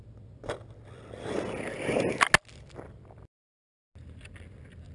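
Axial Yeti RC rock racer running over dirt with a scraping, crunching noise that swells, then two sharp knocks about two and a half seconds in. The sound drops out for about half a second and resumes as quieter scraping.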